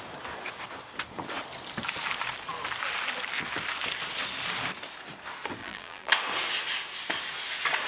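Handling long ribbed sheet-metal panels at an enclosed cargo trailer: knocks and rattles of the metal sheets, footsteps on a plywood loading ramp, and wind on the microphone. A sharp knock comes about six seconds in.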